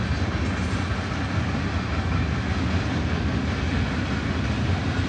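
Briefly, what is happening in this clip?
A coal train's freight cars rolling steadily past at a grade crossing, a continuous, even rolling noise of wheels on rail.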